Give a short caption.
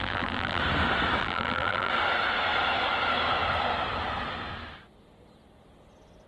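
Container freight wagons rolling past on the rails, a loud steady rumble and clatter of wheels on track.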